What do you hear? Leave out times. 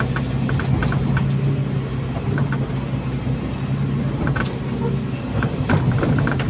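Excavator's diesel engine running steadily under load, heard from inside the cab, a strong low hum with higher tones that come and go as the arm works.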